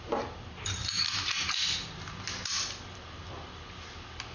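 All-steel CZ pistol slide being slid over the barrel and recoil spring onto the frame and snapped into place: a series of sharp metallic clicks, a cluster about a second in and a last click near the end.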